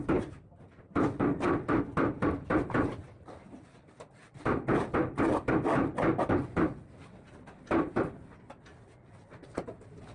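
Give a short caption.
A hand float scraping and smoothing fresh cement plaster on a concrete window ledge.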